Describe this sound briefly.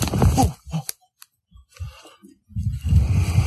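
Brush and ferns crunching and rustling underfoot, with camera handling noise as the camera jolts when the walker's bad leg gives way.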